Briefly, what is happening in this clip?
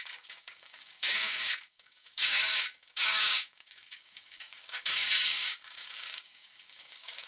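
Short bursts of a wrench tightening the bolts on the tractor wheel's eccentric bodies, about ten strokes with pauses between.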